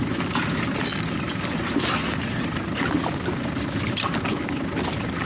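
Small waves lapping against a paddle board's hull, with a few short splashes.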